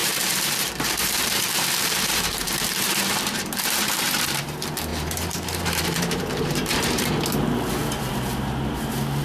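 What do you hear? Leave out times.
A plastic bag of chopped kale crinkling and rustling as it is handled and emptied into a cooking pot.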